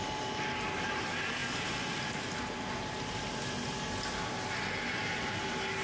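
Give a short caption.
Haas VF-6 CNC vertical mill face-milling metal under flood coolant: a steady cutting tone over the hiss of coolant spray, with a couple of brief knocks.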